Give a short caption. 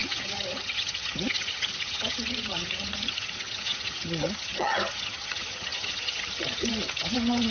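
Food sizzling steadily as it fries in a pan, with a stirring utensil clicking and scraping against the pan many times.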